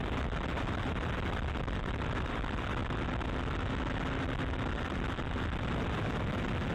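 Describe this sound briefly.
Heavy, loud wind noise buffeting the microphone of a motorcycle-mounted keychain camera at road speed, with the inline-four engine of a 2008 Honda CBR1000RR faintly audible underneath, its pitch wandering gently up and down.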